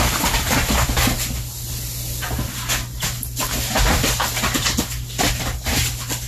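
Jindo dogs moving and scuffling on a plastic tarp: scattered soft rustles and paw steps, over a steady low hum.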